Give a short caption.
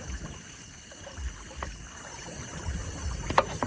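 Creek water flowing with a steady high chirring of insects.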